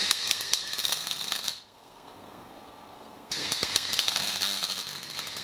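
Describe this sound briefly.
MIG welder crackling as it welds a thin steel patch panel onto a car's rear wheel arch.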